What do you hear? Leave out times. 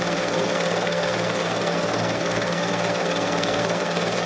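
Film projector running steadily.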